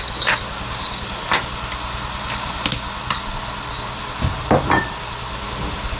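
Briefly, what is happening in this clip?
Hand-twisted pepper mill grinding a black pepper medley.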